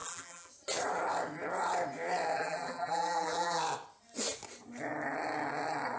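A small dog growling, with teeth bared, in three long stretches with short breaks between them. It is a warning growl at a hand touching it through its crate.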